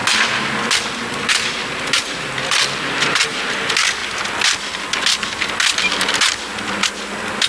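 A drill platoon working a rifle manual in unison: sharp smacks of hands striking rifles, one about every half second to two-thirds of a second, now and then two close together.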